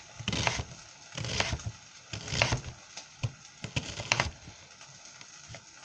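Kitchen knife chopping through an onion onto a cutting board: about six crunchy cuts, roughly one a second, stopping about four and a half seconds in.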